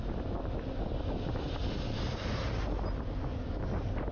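Wind buffeting the microphone of a rider on a moving motorbike, a dense steady rumble, with a louder hiss for about a second midway.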